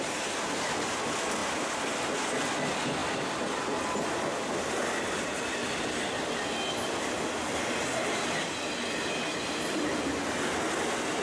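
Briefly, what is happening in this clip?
Autorack freight cars rolling past close by: a steady rumble of steel wheels on rail.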